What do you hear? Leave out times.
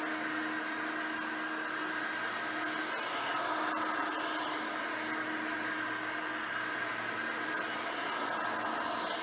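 Hoover Elite 600 upright vacuum running steadily as it is pushed over carpet: a constant motor-and-fan whine of several steady tones over rushing air. It has a 6-amp motor, a 9-blade fan and a brush roll sweeping the pile.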